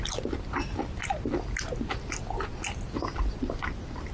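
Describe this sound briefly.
A person chewing and biting raw sea bass sashimi close to the microphone: runs of rapid clicking chews, with two short lulls between mouthfuls.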